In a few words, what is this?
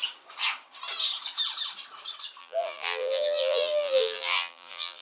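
cockatiel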